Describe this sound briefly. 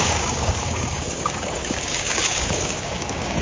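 River water rushing and splashing against a homemade kayak skinned in tarpaulin as it is paddled downstream. There are irregular swells and scattered short knocks.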